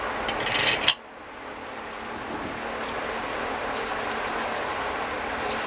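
Gloved hands handling billet steel crank straps and setting them onto main studs: rubbing and light scraping, with a louder scraping rush about half a second in that cuts off suddenly.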